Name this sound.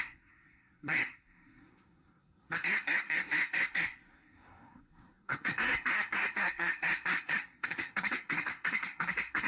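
duck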